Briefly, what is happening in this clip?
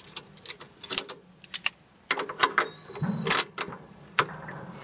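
Small stationary engine on a bore's pump set being started. Handling clicks and knocks come first.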